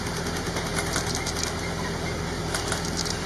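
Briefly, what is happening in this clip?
Steady low hum of an idling safari vehicle engine.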